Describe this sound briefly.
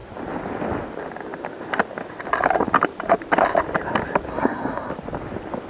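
Handling noise close to the microphone.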